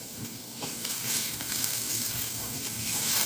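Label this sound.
frying food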